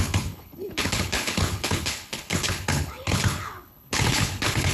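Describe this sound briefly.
Fireworks going off in rapid runs of crackling bangs, several bursts with short breaks between them, opened by a brief wavering high tone.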